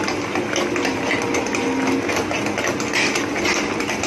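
Wire whisk beating a thick semolina cake batter in a bowl: a fast, uneven run of light clicks as the wires strike the bowl.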